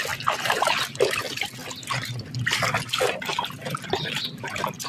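Water splashing and sloshing in a basin as a hand scrubs a plastic toy train under the water, in uneven bursts.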